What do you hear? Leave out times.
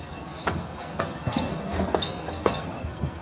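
Narrow-gauge railway carriage running along the track: a steady rumble from the wheels on the rails, broken by frequent sharp clicks and rattles.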